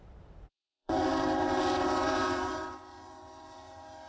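Freight locomotive horn sounding at a road grade crossing, the warning that crossing quiet zones are meant to remove. A loud chord of several steady tones starts about a second in and fades away near the end.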